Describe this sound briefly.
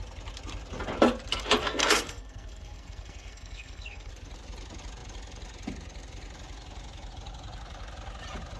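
Several sharp metal clanks as the tipping trailer's tailgate and its pin and chain are worked.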